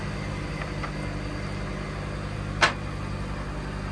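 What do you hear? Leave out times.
A steady low motor hum.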